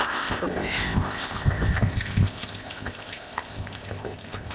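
Water trickling and dripping, with a few dull low knocks.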